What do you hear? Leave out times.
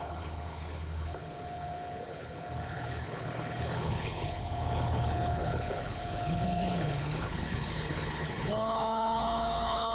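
Monarc Charlie cordless stick vacuum running at its lowest power setting (level 1): a steady motor whine over a rushing of air.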